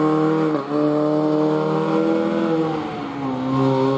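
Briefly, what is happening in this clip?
Citroën C2 rally car's engine worked hard, its revs climbing and dropping again and again with gear changes and lifts off the throttle.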